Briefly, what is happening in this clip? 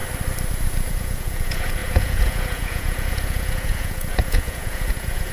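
Mountain bike ridden down a bumpy dirt track, heard from a camera on the bike: a steady rumble of wind and tyres on the microphone, broken by sharp knocks and rattles as the bike hits bumps.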